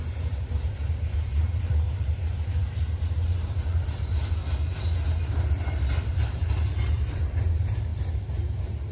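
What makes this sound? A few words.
freight train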